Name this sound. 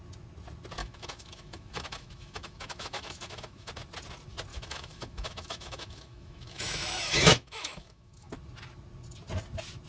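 cordless drill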